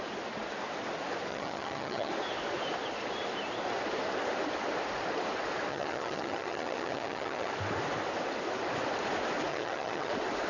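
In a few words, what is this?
river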